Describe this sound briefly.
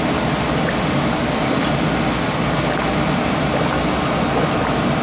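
Aquarium filter running: a steady rush of moving water with scattered small pops and ticks of bubbles.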